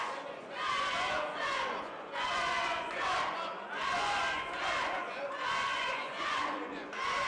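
Fight crowd shouting and yelling, many voices at once, in surges about a second apart.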